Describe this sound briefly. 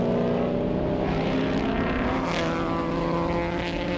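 Several racing cars' engines running hard on a circuit, their notes climbing and dropping again and again through gear changes and braking.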